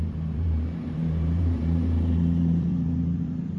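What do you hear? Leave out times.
Class 220 Voyager diesel multiple unit pulling away and passing close by, its underfloor Cummins diesel engines running under power with a low, steady hum that swells and eases as the carriages go past.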